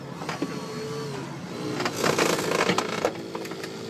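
Hydraulic rescue spreader forcing apart a car's front fender and door: sheet metal crunching and cracking, loudest about two to three seconds in, with a faint whine that rises and falls in pitch.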